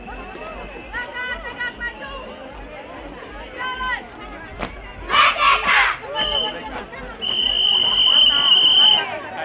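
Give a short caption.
A troop of schoolgirls shouting marching chants in unison over a crowd of onlookers.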